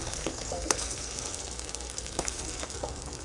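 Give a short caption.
Duck carcass pieces and vegetables sizzling steadily in duck fat in a metal roasting pan on a gas barbecue. Metal tongs click now and then as they turn the pieces.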